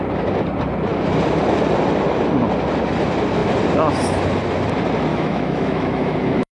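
Wind rushing over the helmet-mounted microphone at highway cruising speed, with the Hyosung GV650's V-twin engine running low underneath. The sound drops out completely for a moment about six and a half seconds in.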